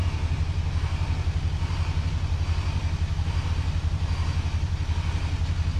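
Off-road 4x4's engine idling steadily, a low, even throb.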